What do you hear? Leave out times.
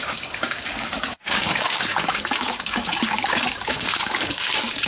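Running water splashing, as when washing at a tap, in two long loud stretches that start and stop abruptly, with quieter water sound between.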